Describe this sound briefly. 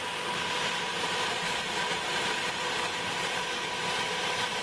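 Vacuum cleaner running steadily with a constant whine while its hose nozzle sucks spotted lanternflies off a tree trunk.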